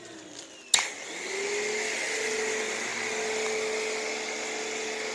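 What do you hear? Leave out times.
Pressure washer running steadily while it sprays foam through a foam cannon: a constant motor hum with the hiss of the spray.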